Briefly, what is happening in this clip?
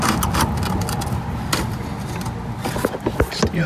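Scattered clicks, clinks and light knocks of hand work on a car's radiator hoses and their metal clamps as they are fitted and tightened.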